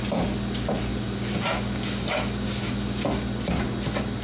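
Meat-chopper tool breaking up raw ground beef in a skillet: soft, irregular taps and knocks against the pan, roughly one every half second to a second, over a faint steady hum.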